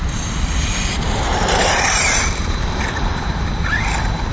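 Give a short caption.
Electric brushless 1/8-scale RC truggy (VRX-1) running on asphalt.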